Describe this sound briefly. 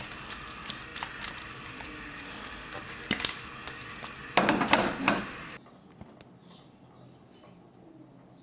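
Chicken wings frying in a hot pan as they are tossed and stirred: a sizzle with scattered clicks and scrapes against the pan.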